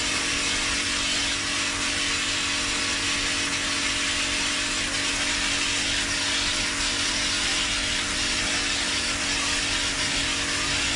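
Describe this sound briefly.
Medklinn O3 Jetspray high-pressure cleaner running: a steady motor hum under the continuous hiss of its water jet hitting a tiled wall.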